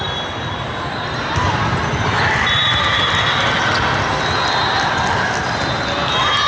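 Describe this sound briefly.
Indoor volleyball rally: a referee's whistle blows as it opens.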